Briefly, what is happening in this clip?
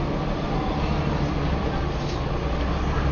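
Scania L94UB city bus heard from inside the cabin.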